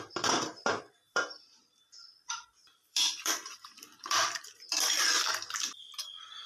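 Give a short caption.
Steel kitchenware knocking and scraping: a metal pot's lid and a steel spoon knocking against the pot in a series of sharp clanks.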